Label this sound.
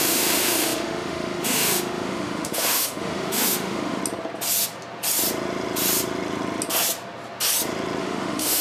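airbrush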